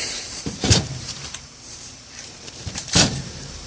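Two knocks from the Onkyo TX-26 receiver's metal chassis as it is turned over and set down on the bench, about two seconds apart, the second one louder.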